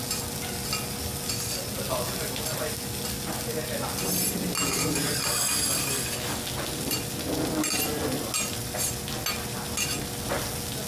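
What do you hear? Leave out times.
Food sizzling on a hot teppanyaki steel griddle, with sharp clicks and scrapes of metal spatulas working on the plate now and then, and a faint steady hum underneath.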